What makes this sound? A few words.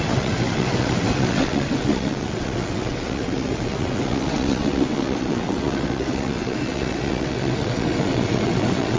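freight train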